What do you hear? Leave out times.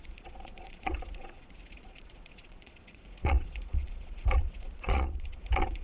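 Underwater recording from a diving camera.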